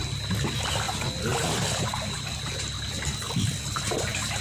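Small splashes and trickling water as a hooked tilapia thrashes at the surface of the lake.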